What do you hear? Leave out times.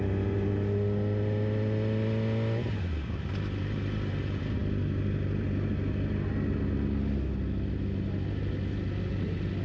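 600cc racing motorcycle engine heard from onboard, running steadily at moderate revs as it rolls along in a pack of race bikes.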